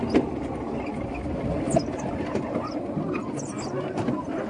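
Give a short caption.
Sled running down an alpine slide's trough: a steady rolling and scraping noise with a few sharp clicks and knocks.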